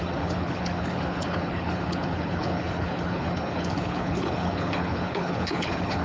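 A steady low machine hum, with a handful of sharp clicks and taps in the second half.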